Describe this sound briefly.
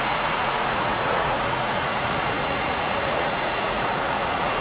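A Boeing 737-800 jet landing and rolling down the runway.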